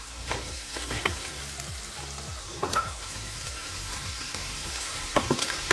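Wooden spatula stirring chicken, bacon and mushrooms frying in a stainless steel pan: a steady light sizzle with scrapes and knocks of the spatula against the pan, which come more often in the last couple of seconds.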